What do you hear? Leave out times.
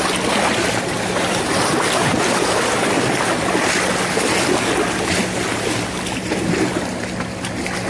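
An engine runs with a steady low hum.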